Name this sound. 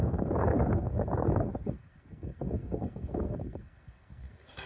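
wind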